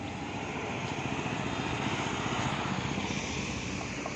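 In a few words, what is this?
rooster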